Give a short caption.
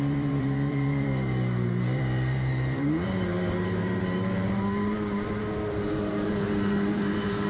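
Jet-drive outboard motor on a jon boat running under way, its pitch dipping and climbing several times as the throttle is eased and opened.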